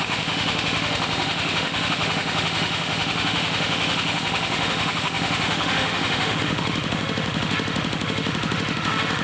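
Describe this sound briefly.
Circular sawmill blade driven by a Dongfeng diesel engine, ripping a board into 2 cm planks.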